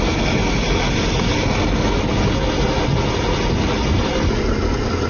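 Abrasive grinding wheel grinding the head of a motorcycle engine valve held in a spinning chuck under coolant, a loud, steady hiss over the machine's running hum. The hiss eases a little near the end.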